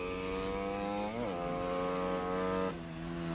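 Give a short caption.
Honda Winner 62 motorcycle's single-cylinder engine accelerating hard through the gears from a launch, the pitch climbing and dipping briefly at each upshift, about three shifts.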